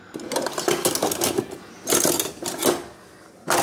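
Metal kitchen utensils clinking and rattling against each other in a drawer as it is rummaged through, in several spells of clatter separated by short pauses.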